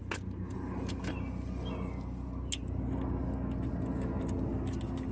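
Steady low mechanical hum, with a few sharp metallic clicks: two near the start and one about two and a half seconds in.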